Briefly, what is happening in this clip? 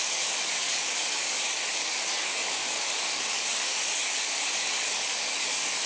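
Heavy rain pouring down steadily, a constant loud hiss of a downpour.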